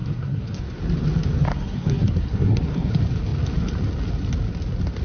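Heavy thunderstorm rain heard from inside a car, drops ticking on the windshield and roof over a deep rumble of thunder that swells about a second in.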